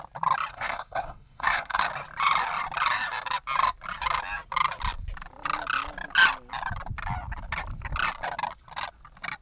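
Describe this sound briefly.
A flock of demoiselle cranes calling.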